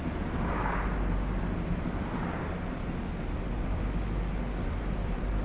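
Steady low rumble inside a moving car's cabin: engine and road noise heard from the back seat.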